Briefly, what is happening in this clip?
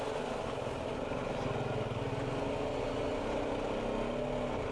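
BMW G 310 GS motorcycle's single-cylinder engine running steadily while riding, its note rising and falling a little.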